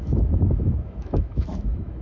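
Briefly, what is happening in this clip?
Cordless drill running in short bursts, backing screws out of the switch panel's metal mounting bracket.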